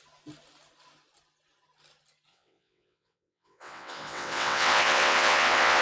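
A loud rushing noise starts about three and a half seconds in, holds for about two and a half seconds and cuts off suddenly. Before it there is only a faint low hum.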